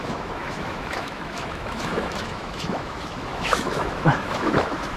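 Shallow sea water lapping and splashing at the shoreline, with wind on the microphone; a few louder, sharp sounds come near the end.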